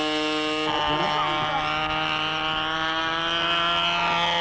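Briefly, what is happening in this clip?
Radio-controlled model airplane's small engine running at a high, steady buzz at full throttle.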